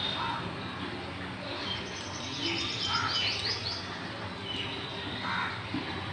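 Birds chirping in the background: scattered short chirps and, about two seconds in, a quick run of repeated high notes lasting about a second and a half.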